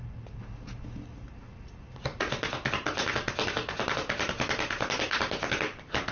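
Tarot cards being shuffled by hand: a fast run of crisp card-edge clicks starting about two seconds in, a short break near the end, then a second run.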